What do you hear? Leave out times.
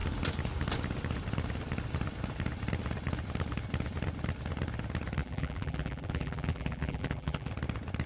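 Harley-Davidson Forty-Eight's air-cooled V-twin through Vance & Hines exhausts, running at low revs as a steady string of sharp exhaust pulses.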